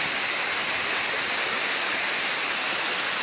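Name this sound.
waterfall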